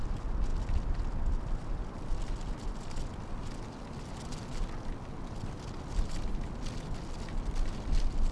Lithuania, Utena, dried leaves
dried leaves in a strong wind